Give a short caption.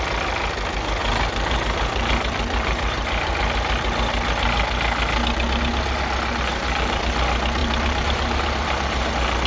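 Tractor engine idling sound.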